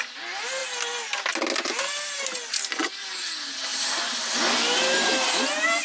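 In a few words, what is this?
handling noise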